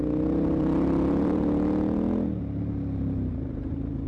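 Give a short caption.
KTM 1190 Adventure R's V-twin engine pulling on a gravel road, its pitch rising and falling again and again as the throttle is rolled on and off. Scattered sharp clicks of gravel come from under the tyres.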